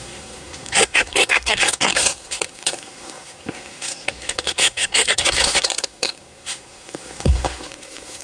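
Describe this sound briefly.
Irregular scraping, rubbing and crackling as dry material is handled, in quick clusters of sharp strokes.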